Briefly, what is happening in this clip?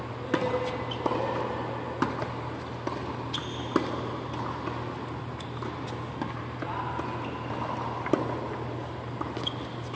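Tennis rally on an indoor hard court: sharp pops of racket strikes and ball bounces at irregular intervals, over a steady low hum in the hall.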